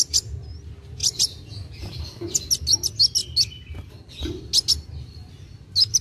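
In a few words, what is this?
sunbird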